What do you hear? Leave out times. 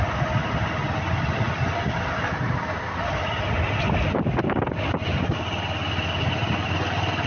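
Wind buffeting the microphone over a steady rushing noise.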